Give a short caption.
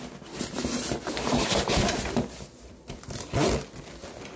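Hands rummaging in an open zippered backpack, with cloth rustling, items shifting inside and the zipper rattling in irregular bursts.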